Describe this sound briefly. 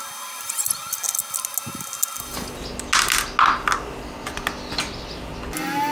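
Brass reed-organ reeds being drawn out of their slots in the wooden reed board and dropped into a plastic parts organizer: scattered clicks and clinks with a few short scraping rattles.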